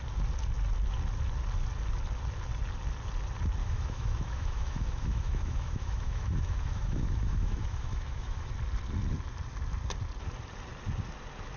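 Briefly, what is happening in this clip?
Water heating in a small saucepan on an electric stove, with sticks of bubble gum in it, giving a steady crackling hiss of small bubbles. A low rumble runs underneath.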